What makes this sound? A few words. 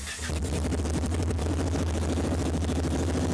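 motorcycle engine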